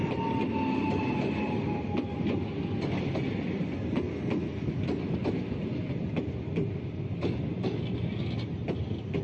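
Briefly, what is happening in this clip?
PKP Intercity passenger coaches rolling past close by, wheels rattling and clicking on the track.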